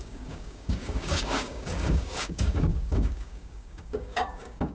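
A pot being handled and set on a wood-burning stove: a string of about ten short knocks and clanks, scattered unevenly.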